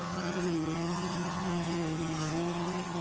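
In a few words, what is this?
vehicle engine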